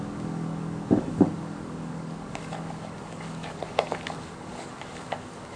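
A spatula scraping matcha batter out of a tilted glass mixing bowl into another glass bowl. There are two soft knocks about a second in, then scattered light clicks of the spatula against the glass.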